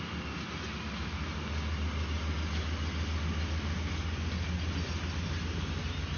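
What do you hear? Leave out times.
ZCU-30 diesel-electric locomotive running under power as it pulls away, a deep steady engine throb.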